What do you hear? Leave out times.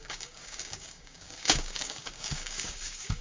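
Clear plastic shrink wrap crinkling and crackling as it is torn off a sealed trading-card box, in a run of irregular sharp crackles.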